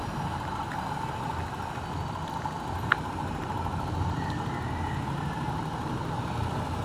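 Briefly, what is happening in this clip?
Street traffic.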